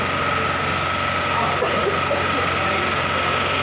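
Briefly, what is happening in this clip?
Busy railway station platform: many voices chattering over a steady engine hum with a constant high whine.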